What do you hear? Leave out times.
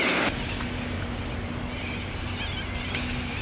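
Wind rumbling on the microphone beside open water.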